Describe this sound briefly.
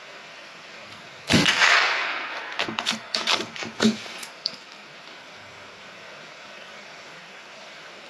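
Scoped Springfield Armory 2020 Rimfire bolt-action rifle firing .22LR.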